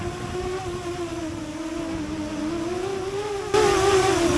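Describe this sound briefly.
Darwin 129 FPV quadcopter's motors and propellers whining in flight, the pitch wavering up and down as the throttle changes.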